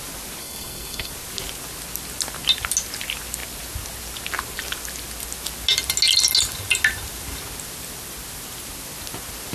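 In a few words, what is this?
water splash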